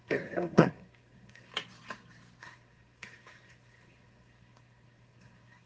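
Cosmetic packaging being handled: a loud burst of rustling about half a second in, then a few light clicks and taps, over a steady low hum.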